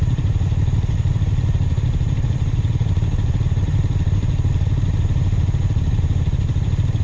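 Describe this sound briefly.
Off-road go-kart engine idling steadily.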